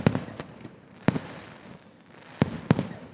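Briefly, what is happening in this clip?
Aerial firework shells bursting one after another.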